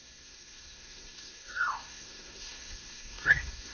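A person whistling to call someone: two short whistled notes, one falling about two seconds in and a higher, rising one near the end.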